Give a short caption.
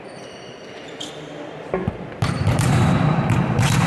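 Volleyballs being struck and bouncing on the court.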